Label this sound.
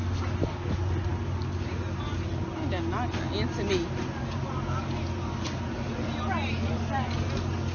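engine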